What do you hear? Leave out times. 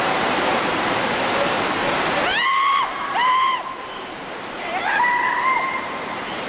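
A bungee jumper screaming high and loud at the leap.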